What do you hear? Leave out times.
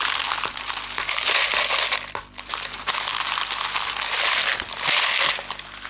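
Dry rustling and crackling in irregular bursts as hands sift and sort dried spices spread on a mat.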